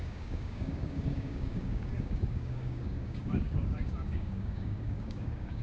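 A 2020 Yamaha YZF-R3's 321 cc parallel-twin engine idling steadily.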